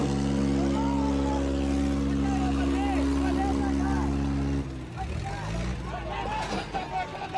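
Tractor diesel engines running hard in a steady drone under the load of a tug-of-war pull, cutting back abruptly about four and a half seconds in. Men shout over them throughout.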